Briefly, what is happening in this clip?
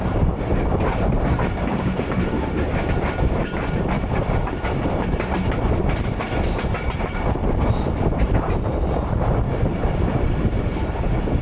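A passenger train's coaches running on the track, heard from the open door of a moving coach: a steady loud rumble and clatter of wheels over the rails.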